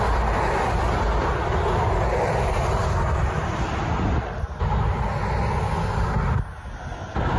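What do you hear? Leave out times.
Road traffic: cars driving past over the railroad crossing in a steady run.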